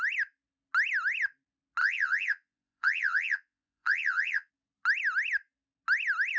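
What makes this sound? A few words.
car alarm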